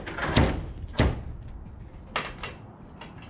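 Enclosed cargo trailer's rear ramp door being lowered, landing on the pavement with two loud thumps about half a second in and a second in. Lighter knocks follow as someone steps up the ramp into the trailer.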